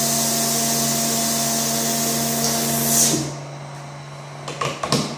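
Weller WXHAP 200 hot-air pencil blowing: a steady hiss of air over the hum of its pump, which swells briefly and then stops suddenly a little over two and a half seconds in. A few light knocks follow near the end.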